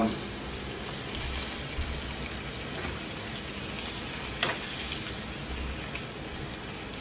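Marinated chicken thighs sizzling steadily in a frying pan while being turned over with tongs, with a sharp click about halfway through.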